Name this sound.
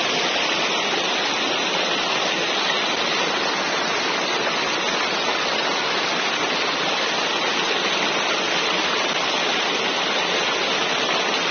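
stream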